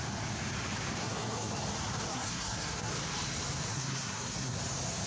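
Steady outdoor background noise with a continuous low rumble and no distinct events.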